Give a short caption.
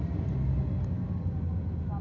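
Cummins ISL9 diesel engine of a 2010 NABI 40-ft suburban transit bus, heard from the rear of the cabin, running and pulling with a deep, steady drone.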